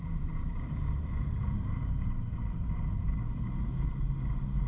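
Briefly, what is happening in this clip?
Side-by-side UTV engine running as it drives along a gravel road, a steady loud drone mixed with tyre noise.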